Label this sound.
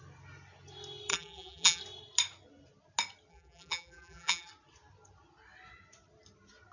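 spoon and bowl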